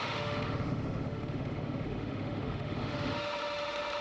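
Caterpillar 3126 inline-six turbodiesel idling steadily, with a steady whine over the engine note; its deep low end drops away a little over three seconds in.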